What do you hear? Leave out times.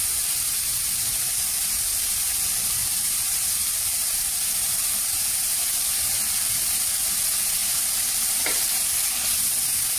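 Pan of kohlrabi cooking, sizzling steadily, with a few light clicks and taps against the pan.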